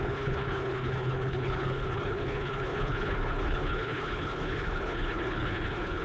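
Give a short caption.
Kid Kart's small two-stroke engine running hard, recorded very loud by an onboard camera.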